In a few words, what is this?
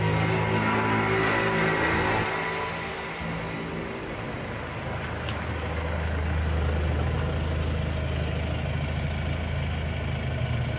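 car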